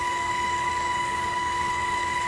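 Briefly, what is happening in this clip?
Cabin noise of a U.S. Navy MH-60R Sea Hawk helicopter in flight: a steady high-pitched gearbox whine over a rushing hiss.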